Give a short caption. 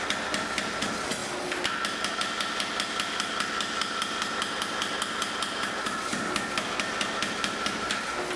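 Hammer blows on red-hot steel during forge welding, a long fast run of sharp, evenly spaced strikes with no pause.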